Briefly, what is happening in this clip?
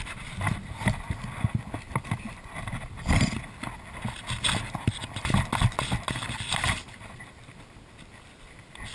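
Irregular taps and knocks on a kayak hull with small slaps of water against it, coming in clusters with quieter stretches between.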